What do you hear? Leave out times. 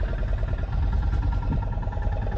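Fishing boat's engine running steadily close by, a loud low drone whose pitch shifts a little a few times.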